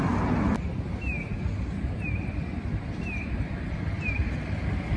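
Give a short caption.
A pedestrian-crossing audible signal.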